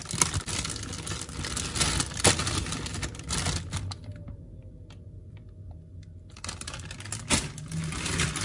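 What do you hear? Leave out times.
Frozen cauliflower florets clicking and knocking as they are dropped one by one into an empty nonstick pot, with the plastic bag of frozen vegetables rustling and crinkling.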